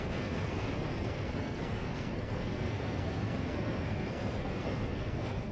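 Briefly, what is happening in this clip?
Passenger train running at speed over a steel truss bridge, a steady loud rush of wheel and running noise mixed with wind blowing on the microphone from an open coach door.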